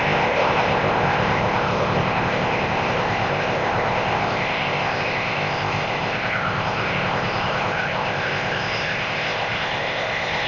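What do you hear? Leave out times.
Boeing 737-900ER BBJ's CFM56-7B jet engines running at taxi power as the jet rolls past: a steady jet whine and hiss, with faint tones that drift slowly in pitch.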